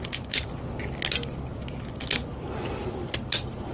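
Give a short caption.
Kitchen scissors snipping a dried ancho chile into pieces.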